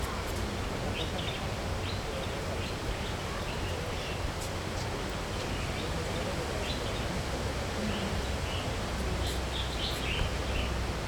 Rue Yves St Laurent, Marrakech, Morocco - Jardin Majorelle
Oiseaux dans le calme du jardin